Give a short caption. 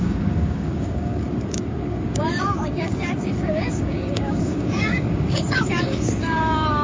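Automatic car wash dryer blowers heard from inside the car: a loud, steady rumble with a thin steady whine above it, as the air drives the water off the car.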